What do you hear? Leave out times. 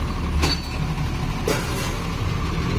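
Dump truck's diesel engine idling steadily, with scattered knocks and clatter of wooden debris and junk being shovelled and thrown into its bed.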